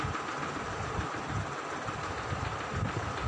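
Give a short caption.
Chalk tapping and scratching on a blackboard as a row of small cells is drawn, with a few faint ticks over a steady background hum and an uneven low rumble.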